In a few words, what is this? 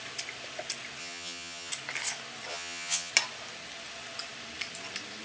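cutlery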